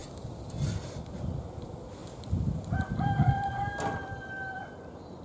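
A rooster crows once: a single long held call of nearly two seconds, starting about two and a half seconds in.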